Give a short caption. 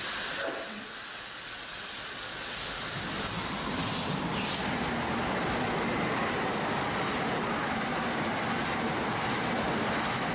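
Tokaido Shinkansen train running through a snow-covered station: a steady rushing noise from the passing train, with a hiss from the snow it blows up.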